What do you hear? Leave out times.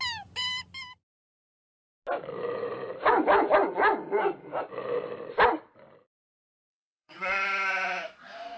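Animal calls edited one after another.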